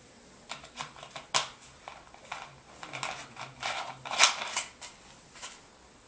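A plastic soda bottle being handled and its cap screwed back on: a run of irregular clicks and crackles, loudest a little after the middle.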